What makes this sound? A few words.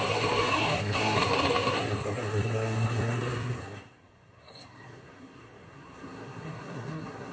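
lathe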